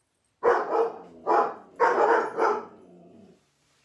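A pet dog barking, about four barks in quick succession, set off by people out in the street.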